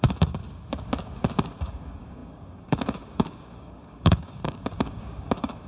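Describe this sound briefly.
Aerial fireworks bursting one after another.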